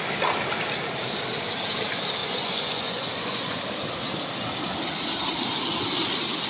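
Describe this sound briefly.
Fast-flowing river rushing over rocks in whitewater rapids: a steady, unbroken roar of water, with a few short sharp clicks here and there.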